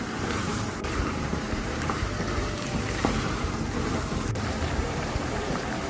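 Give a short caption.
Vegetables, minced meat and black soybean paste sizzling in a frying pan as they are stir-fried, with a few clicks of the wooden spatula and chopsticks against the pan.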